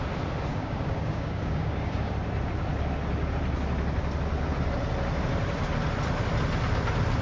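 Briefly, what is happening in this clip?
A 2004 Mack CL733 truck's diesel engine idling steadily.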